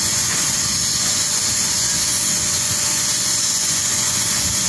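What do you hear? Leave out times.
Small waves washing in over a shallow sandy shore in a steady hiss.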